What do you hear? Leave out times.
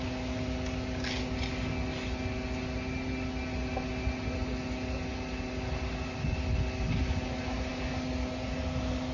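Concrete mixer truck running with a steady, even engine hum while its drum discharges concrete down the chute.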